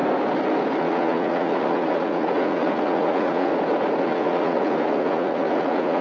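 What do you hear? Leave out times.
Boeing B-17 Flying Fortress's Wright Cyclone nine-cylinder radial engines running during a ground run-up, a loud steady drone.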